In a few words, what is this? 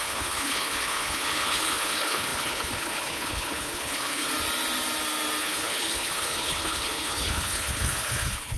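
chainsaw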